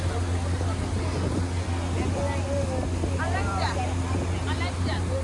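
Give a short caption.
Tour boat's engine running with a steady low drone as the boat moves across the harbour, with people talking over it.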